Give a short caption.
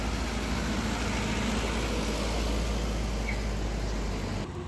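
Truck engines running under load up a steep climb.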